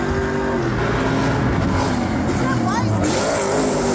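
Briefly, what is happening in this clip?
Stadium Super Trucks' V8 engines racing past on a street circuit one after another, revving and shifting, their pitch rising and falling with each pass.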